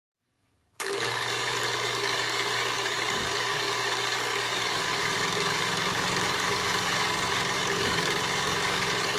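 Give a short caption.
A small bench milling machine running, its cutter milling a brass casting.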